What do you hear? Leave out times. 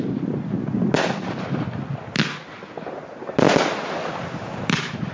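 Cosmic Fireworks Flaming Phoenix, a 133-shot single-ignition firework cake, firing shot after shot.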